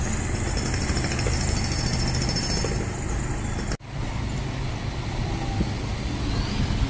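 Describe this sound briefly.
City buses running through a roundabout.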